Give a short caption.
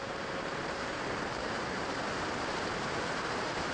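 Onboard sound of a Freewing 70mm electric-ducted-fan F-35 RC jet in flight: a steady rush of air over the airframe with a thin fan whine on top.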